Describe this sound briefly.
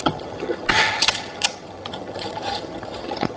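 Dry dead pine branches being snapped by hand for firewood: a dozen or more sharp cracks at irregular intervals.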